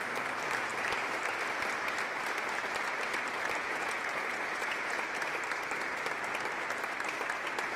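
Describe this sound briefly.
An audience applauding steadily, many people clapping at once, in a large church.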